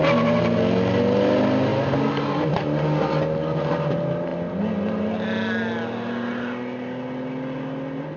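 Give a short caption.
Two cars launching hard side by side from a standing start in a street drag race.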